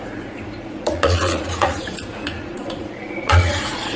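Metal ladle stirring milk that is curdling into chhena in a steel pan: faint scrapes, with a few light taps of the ladle against the pan and one louder knock near the end.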